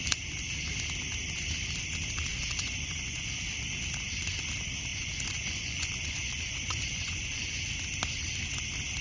Soundscapes > Nature
This soundscape captures 4 minutes of the ambiance of a campfire at night with crackling of the wood burning and nature sounds in the background.